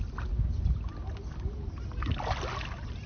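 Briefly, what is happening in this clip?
A crowd of fish thrashing at the surface of a pond.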